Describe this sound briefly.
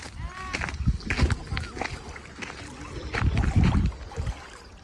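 Small lake waves lapping on a sandy, stony shore, with scattered crunching footsteps and uneven gusts of wind on the microphone.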